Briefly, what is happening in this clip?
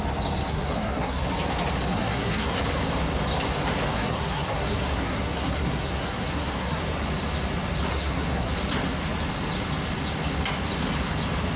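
Steady low rumble of engines and traffic around the harbour.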